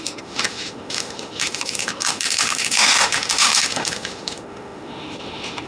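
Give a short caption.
Trading cards and a foil pack wrapper being handled by hand: light clicks and rustles of card stock.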